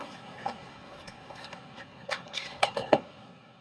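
Hands handling plastic-wrapped trading-card boxes on a table: scattered light plastic crinkles, taps and clicks, with a few sharper clicks past the middle.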